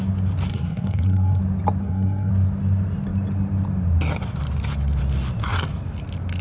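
Clumps of damp creek clay being scraped up by hand from a bowl and dropped into a glass jar of water: a few short crumbly scrapes. A steady low hum runs underneath.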